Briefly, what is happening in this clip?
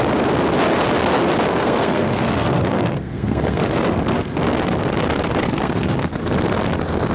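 Snowmobile engine running at trail speed, its note rising and falling as the throttle changes, with wind buffeting the microphone.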